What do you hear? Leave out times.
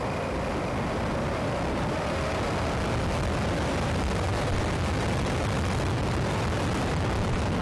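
Dual-sport motorcycle riding at speed: loud, steady wind rush on the bike-mounted camera's microphone over the running engine.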